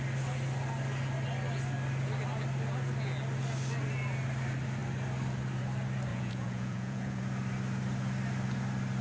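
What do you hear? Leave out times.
Fire engines' diesel engines running steadily, a loud low drone, with people talking in the background.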